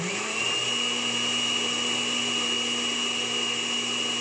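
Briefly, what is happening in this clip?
Countertop electric blender switched on.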